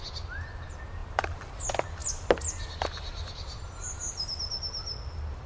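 Woodland birds singing, with high falling whistles and a fast high trill, over a steady low rumble. About five sharp clicks come between a half and three seconds in.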